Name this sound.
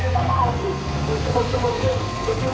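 car engine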